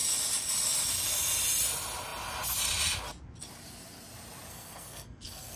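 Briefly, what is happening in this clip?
Aerosol cleaner spray hissing into a carburetor's jets.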